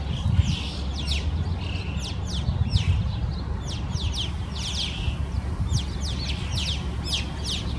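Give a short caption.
A flock of alpine choughs calling: many short, high-pitched calls, overlapping and repeating without a break, over a low background rumble.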